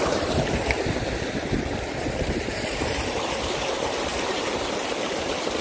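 Stream water pouring over a low rock ledge in a small waterfall: a steady rushing splash.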